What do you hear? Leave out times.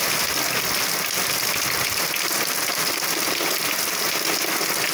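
Steady rain falling on a paved sidewalk and a flooded street gutter: a dense, even hiss full of fine drop patter.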